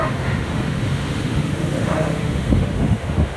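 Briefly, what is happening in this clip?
Road traffic heard from a moving bicycle: a steady low rumble of cars and motorcycles.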